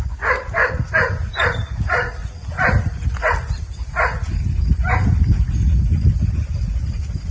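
A dog barking in short, quick barks, about nine in a row, then a pause of a couple of seconds and two more barks near the end.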